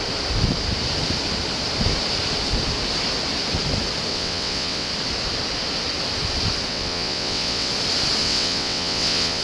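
Storm surf breaking on a rocky shore: a steady rush of rough sea, with wind now and then buffeting the microphone in low thumps.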